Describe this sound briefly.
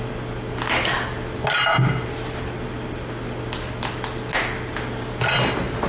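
King crab legs being cracked and eaten, with dishes and utensils clinking.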